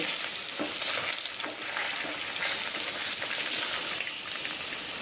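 Battered chicken pieces sizzling and crackling in hot oil, partly fried. A slotted spoon stirs and scrapes in the pan as it lifts them out, giving a few light clicks.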